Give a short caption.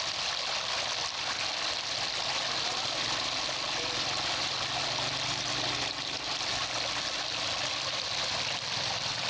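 Water from a small handmade model waterfall pouring off a ledge and splashing steadily into a pebbled pool, with a low hum underneath.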